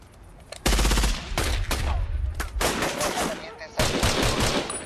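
Bursts of rapid automatic rifle fire in a night firefight, starting about a second in and coming again in several more bursts.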